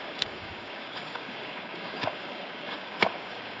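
Work Tuff Gear Campo's SK85 carbon-steel blade shaving curls down a willow stick for a feather stick: about four short, sharp strokes roughly a second apart, over the steady rush of a shallow river.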